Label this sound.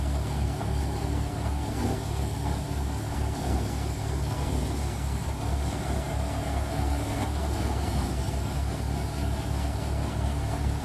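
tractor thresher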